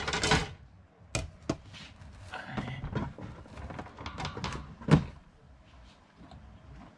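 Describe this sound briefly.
Handling noise of objects being moved and set down.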